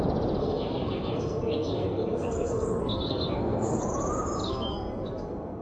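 Birds chirping and trilling over a steady rushing noise, with a faint whine that slowly rises and falls in pitch. Everything fades out near the end.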